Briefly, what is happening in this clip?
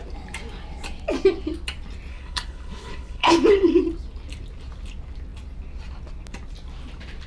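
Eating sounds close to the microphone: chewing and lip smacking, many short wet clicks one after another.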